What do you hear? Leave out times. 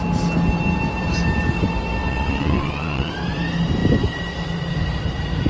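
Metro-North electric multiple-unit train pulling out. The electric traction drive whines on steady tones.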